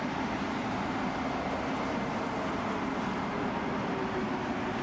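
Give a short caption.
Cat C13 inline-six diesel of a bucket truck running steadily, driving the hydraulic system while the Altec boom extends and repositions.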